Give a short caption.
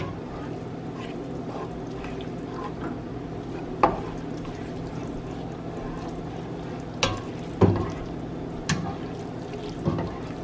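A plastic slotted spoon stirring wet ramen noodles in a stainless steel pot.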